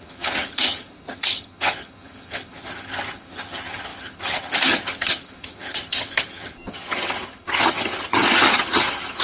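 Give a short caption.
Irregular crinkling and crackling, with many sharp snaps scattered through.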